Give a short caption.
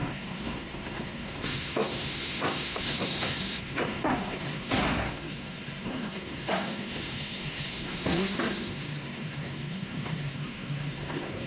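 Muller Martini Amigo Plus perfect binder running: a steady hiss and hum, with about a dozen irregular sharp mechanical clacks and knocks.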